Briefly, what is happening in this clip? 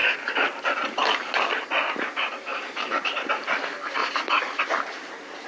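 Two puppies play-fighting and mouthing at each other, panting in quick, irregular breaths with snuffles and scuffling.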